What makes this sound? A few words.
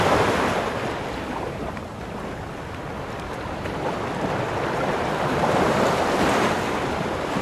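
water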